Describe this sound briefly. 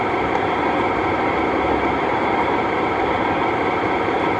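A steady mechanical drone with hiss, even and unbroken.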